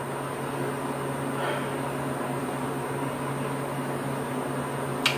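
Steady low machine hum of room noise, like a fan or an appliance running, with two short clicks near the end.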